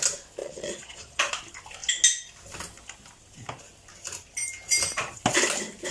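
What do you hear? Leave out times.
Wire fox terrier gnawing into a whole watermelon, its teeth crunching and scraping at the rind in irregular bites.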